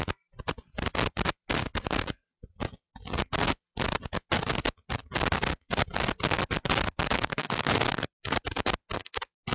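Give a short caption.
Loud crackling noise, broken again and again by sudden dropouts to dead silence: a glitching, damaged audio track.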